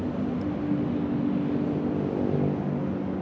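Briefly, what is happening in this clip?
Steady street-traffic noise from motor vehicles on the adjacent road.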